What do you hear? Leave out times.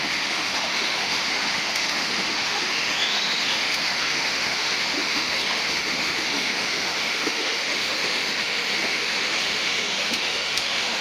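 Steady forest ambience at night: an even hiss.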